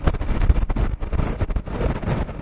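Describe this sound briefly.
Bajaj Pulsar NS200 motorcycle's single-cylinder engine running as the bike rides a rough dirt track, with frequent knocks and rattles from the bumps.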